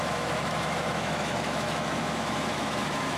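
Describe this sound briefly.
White 185 tractor's Cummins 8.3-litre diesel running steadily under load, pulling a slinger manure spreader whose slinger is throwing manure.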